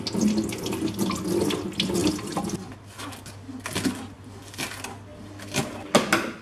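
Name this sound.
water tap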